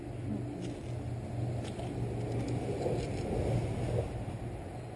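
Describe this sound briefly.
Steady low rumble with the handling and rustling of a bass being unhooked by hand and a fishing rod being set down.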